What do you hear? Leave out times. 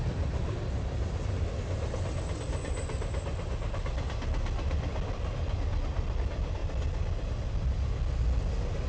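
Freight cars of a long mixed freight train rolling past: a loud, steady rumble of steel wheels on rail with rapid clicking.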